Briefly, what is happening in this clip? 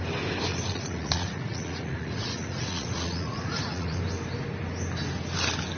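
Outdoor ambience: a steady background hiss with a few faint bird chirps and scattered light crackles of dry leaves as a goat shifts and rears on them.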